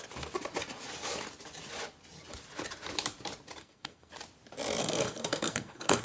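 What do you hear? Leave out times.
Printed cardboard of a paper-craft kit being folded, slid and pressed into place by hand: irregular rustling and scraping of card with scattered small clicks and taps, louder in a couple of stretches.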